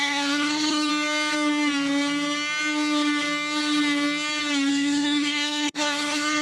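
Fein oscillating multi-tool running steadily, a high buzz whose pitch dips slightly now and then as it cuts plastic trim. The sound drops out for an instant about five and a half seconds in.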